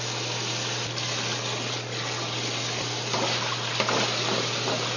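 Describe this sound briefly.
Tap water running hard into a sink while broccoli florets are rinsed in a plastic basket, with scattered knocks and rustles of the florets.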